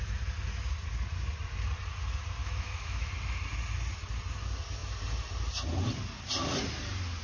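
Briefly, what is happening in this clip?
Freshly swapped 8.1-litre Vortec 8100 big-block V8 running steadily in the truck after its engine swap.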